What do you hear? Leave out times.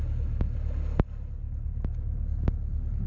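A small boat's motor running steadily at low revs, with wind buffeting the microphone. About eight sharp clicks or knocks come through.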